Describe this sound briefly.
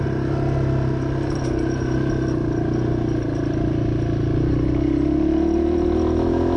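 2003 Yamaha XT225's air-cooled single-cylinder four-stroke engine running under way, its pitch climbing as it revs and dropping back sharply several times.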